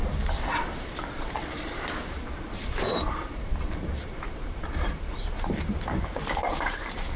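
Small stones being pushed by hand into gaps in an old lime-mortared rubble-stone wall: faint scrapes and clinks of stone on stone, then a few sharp taps of a hammer on the stones near the end.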